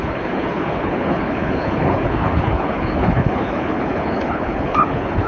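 Wind buffeting the camera microphone outdoors: a steady rushing noise with an uneven low rumble that grows a little louder, gusting near the end. A few faint short chirps sound over it.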